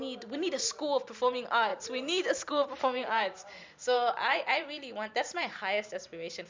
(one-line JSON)
{"title": "Joy FM studios, floor at Kulima Tower, Lusaka, Zambia - Petronella Kalimbwe celebrates her Mum", "date": "2012-08-02 16:06:00", "description": "A popular DJ with Joy FM in Lusaka, Petronella uses her radio platform and popularity among young listeners to raise awareness for African and Zambian culture in her radio show The Dose and dedicated programmes like Poetic Tuesday.", "latitude": "-15.42", "longitude": "28.28", "altitude": "1281", "timezone": "Africa/Lusaka"}